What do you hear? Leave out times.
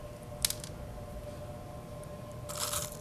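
Candied pecans crumbled between fingers and sprinkled onto toasts.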